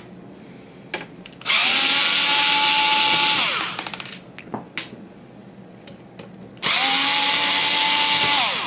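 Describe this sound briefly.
Cordless drill-driver backing screws out of a steel frame.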